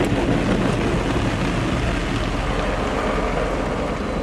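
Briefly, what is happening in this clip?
Automatic car wash machine heard from inside the car.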